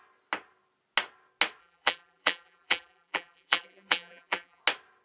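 Brass hammer tapping a cast-iron milling-machine vise in a quick, even run of light taps, about a dozen, each with a short metallic ring. The taps nudge the vise round to square it to the table's travel while a dial indicator is watched.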